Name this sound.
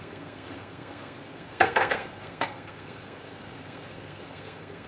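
kitchen utensils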